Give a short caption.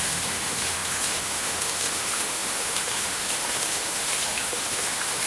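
Heavy rain pouring steadily onto a hard surface, a dense hiss full of individual drop splashes.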